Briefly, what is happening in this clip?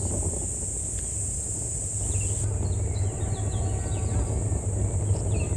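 Outdoor ambience: insects droning steadily with birds chirping.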